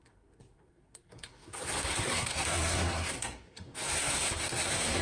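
Double-bed knitting machine carriage pushed across the needle beds twice, one pass each way, each a rapid clicking run of about a second and a half with a short pause between: knitting two rows of double-bed jacquard.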